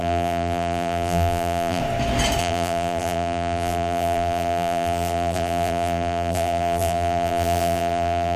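Basketball trading cards and pack wrappers being handled: light clicks, a soft thump and a brief rustle. Under them runs a steady room hum with one high, even tone.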